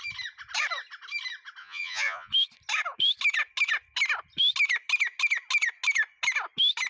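Grey francolin (teetar) calling: a long run of repeated loud notes, softer and more run-together at first, then clear separate notes about three a second from about two and a half seconds in.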